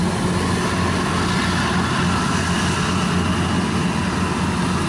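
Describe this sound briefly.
Kubota rice combine harvester running steadily as it works a muddy paddy, its diesel engine holding a constant low note.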